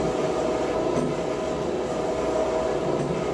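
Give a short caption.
Power grinder grinding a steel thresher comb (kangi) blade, which throws sparks: a steady grinding rasp over a constant machine hum.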